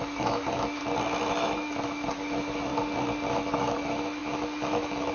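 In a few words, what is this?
hand mixer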